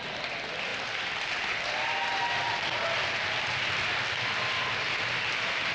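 Congregation applauding, building up gently over the first couple of seconds and then holding steady.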